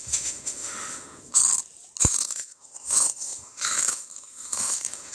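A child chewing a crunchy puffed wheat snack (Jagalchi) with the mouth right at the microphone: a steady run of crisp crunches, about one every three-quarters of a second, with a sharp tap about two seconds in.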